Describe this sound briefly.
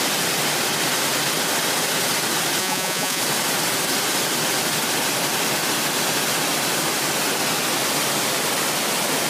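Rushing water of a waterfall and the rocky stream below it: a steady, even hiss with no change in level.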